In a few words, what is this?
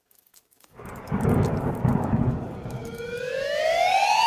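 tornado siren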